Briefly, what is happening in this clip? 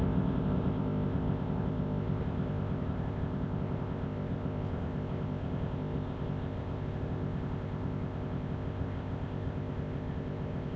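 Van's RV-12's Rotax 912 four-cylinder flat-four engine and propeller running steadily in level flight, heard inside the cockpit as an even hum of unchanging pitch.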